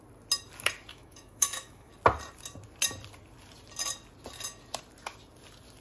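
Irregular light clinks and knocks of a mixing bowl and utensils as a cream cheese filling is worked by gloved hands, the loudest knock about two seconds in.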